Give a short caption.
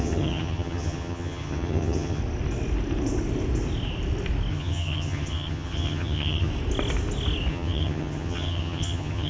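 Woodland ambience.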